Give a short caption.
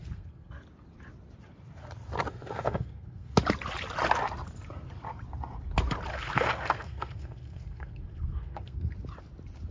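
A puppy splashing and sloshing water in a shallow plastic pool and a tub of floating tennis balls, in several short bursts.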